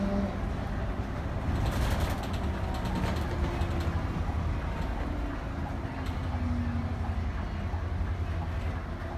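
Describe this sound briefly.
City bus heard from inside while driving: a steady low engine and road rumble, with drivetrain whine that rises and falls as the bus speeds up and slows, and a few brief clicks.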